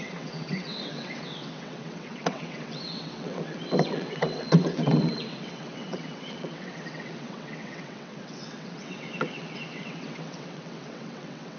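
Small birds chirping on and off over a faint steady outdoor hiss. About three and a half to four and a half seconds in there is a short cluster of knocks and thumps, the loudest sound, from the bass being handled in the fishing kayak.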